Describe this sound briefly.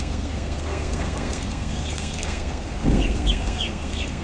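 A brood of ducklings peeping: short, high peeps in quick runs, scattered throughout, over a steady low hum.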